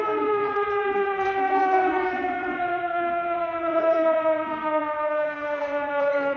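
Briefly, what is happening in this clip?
A siren holding one long tone that slides slowly and steadily down in pitch.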